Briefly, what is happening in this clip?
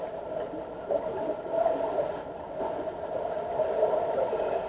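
Underwater sound of a diving pool picked up by a submerged camera: a steady muffled hum with gurgling from divers' rising bubbles, swelling and easing now and then.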